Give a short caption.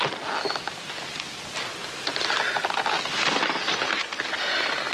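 Two people rummaging through a purse and a wallet or bag: rustling, crinkling paper and small objects being handled, with many small irregular clicks and knocks.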